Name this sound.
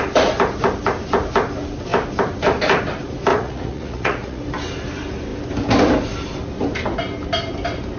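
knife chopping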